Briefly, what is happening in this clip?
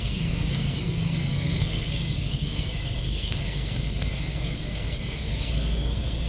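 Steady low background hum and high hiss, with faint chirping and a few light clicks.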